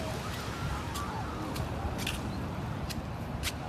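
Outdoor seaside ambience: a steady low rumble with a few sharp clicks scattered through it and faint wavering sounds in the background.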